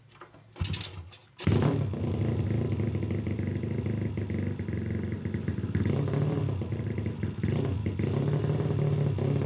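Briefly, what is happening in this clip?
Honda C70 with a swapped-in 200cc SOHC C-series engine being kick-started: a few knocks of the kickstarter.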